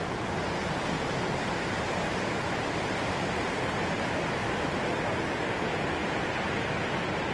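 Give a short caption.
Steady roar of ocean surf, an even wash of noise without any single wave standing out.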